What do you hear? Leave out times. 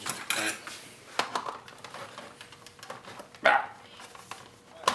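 Irregular plastic clicks, scrapes and knocks as a screwdriver pries at the plastic housing of a Cisco desk phone and the phone is shifted on the workbench.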